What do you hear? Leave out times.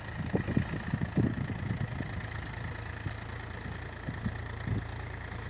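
Powertrac Euro 50 tractor's diesel engine running steadily as it pulls a tine cultivator through dry soil.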